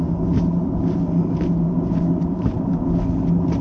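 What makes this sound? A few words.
footsteps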